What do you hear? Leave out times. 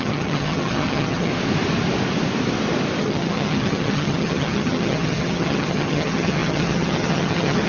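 Continuous rushing roar of breaking ocean surf.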